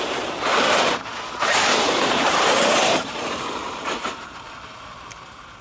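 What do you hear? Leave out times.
Large-scale electric RC trophy truck, a Losi Super Baja Rey 2.0, driving and sliding on wet gravel: a gritty rush of tyres churning loose stones.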